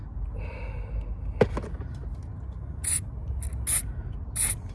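Aerosol lubricant can sprayed onto a rubber hose in three short squirts, about a second apart in the second half, with a couple of light clicks between them.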